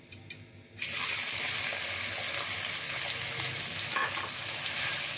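Sliced red onions tipped into hot oil in a pan, setting off a sudden sizzle about half a second in that carries on as a steady frying hiss.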